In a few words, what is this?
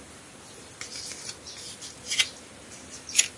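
plant leaves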